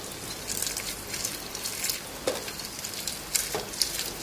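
Half a blood orange being twisted by hand on a hand citrus juicer: faint wet squishing and scraping, with scattered soft clicks.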